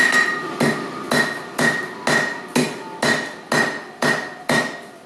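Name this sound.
hammer on anvil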